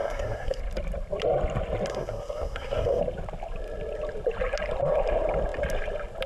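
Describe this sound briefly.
Water gurgling and sloshing, muffled as heard underwater, with scattered clicks and low knocks.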